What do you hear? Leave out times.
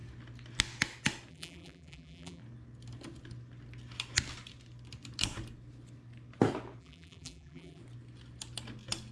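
Irregular clicks, taps and knocks of a screwdriver and pliers on the plastic and metal clamps around the neck of a projection TV's CRT tube, loosening them to free the copper deflection yoke. A few louder knocks stand out among the light clicks, over a steady low hum.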